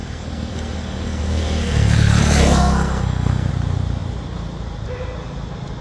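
A motor vehicle passing by on the road, its sound swelling to a peak about two seconds in and then fading away.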